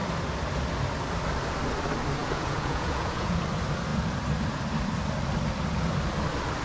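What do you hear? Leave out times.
Steady rushing of a steep mountain creek's water over rocks and small cascades.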